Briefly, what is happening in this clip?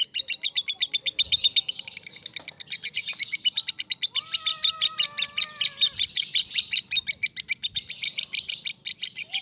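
Male lovebird singing 'ngekek', the long lovebird chatter: a fast, unbroken run of shrill, evenly spaced notes.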